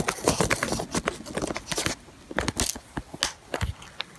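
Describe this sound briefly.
Irregular small clicks and scrapes of a metal 1/4-inch jack plug being handled, its metal barrel shell fitted and screwed on by hand.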